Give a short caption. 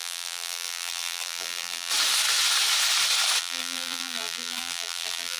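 Crab pieces sizzling steadily as they fry in hot oil in an iron kadai.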